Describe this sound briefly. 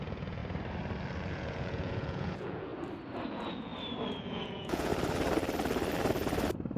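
Fairchild Republic A-10 Thunderbolt II's twin TF34 turbofan engines whining as it flies past, the whine falling in pitch with each pass, several times over with abrupt changes between passes.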